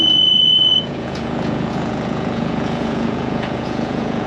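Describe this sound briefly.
Yanmar 4JH3 marine diesel being started from the cockpit key panel.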